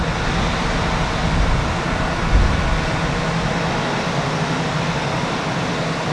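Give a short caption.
Pilatus PC-9's Pratt & Whitney Canada PT6A-62 turboprop running steadily at low ground power with its propeller turning, an even hum with a hiss over it.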